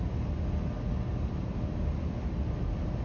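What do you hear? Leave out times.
Steady engine drone and road noise inside a tractor-trailer's cab cruising at highway speed.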